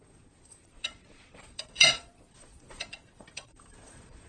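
Metal fork clinking against a china plate: a handful of short separate clinks, the loudest about two seconds in.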